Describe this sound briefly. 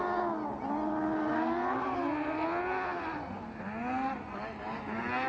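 Off-road racing buggy engines revving up and down through the bends and jumps.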